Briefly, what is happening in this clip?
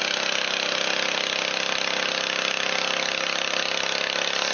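Small garden tractor engines running hard at high revs while pulling the sled, with a harsh, chainsaw-like tone. First comes a Wheel Horse garden tractor.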